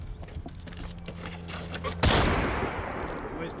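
A single gunshot about two seconds in, with a long echoing decay that fades out over about a second and a half.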